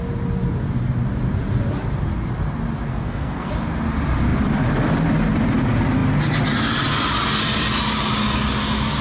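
City bus running close by, its engine rumble swelling to a peak about five and a half seconds in, then a long hiss of air starting about a second later and lasting about three seconds, with a faint high whine over it.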